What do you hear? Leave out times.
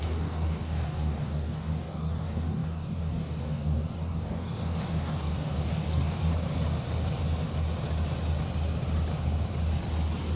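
Rice combine harvester running steadily as it cuts standing rice, heard up close beside its cutting header. Its diesel engine gives a loud, even, low pulsing drone.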